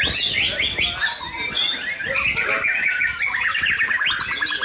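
Several caged songbirds, white-rumped shamas among them, singing at once: overlapping chirps, trills and quick whistled glides, with a fast run of rapidly repeated notes in the second half. A steady low rumble of background noise lies underneath.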